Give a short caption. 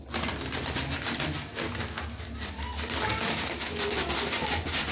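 Dry roasted vermicelli poured from a crinkling plastic packet onto a stainless-steel plate: a dense, continuous patter of tiny ticks and rustles as the thin strands hit the metal.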